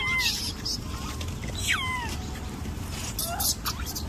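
Rhesus macaques giving two shrill squeals that fall in pitch, one at the start and one about two seconds in, while crowding for food.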